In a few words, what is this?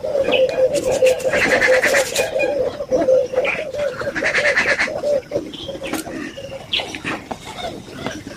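pigeon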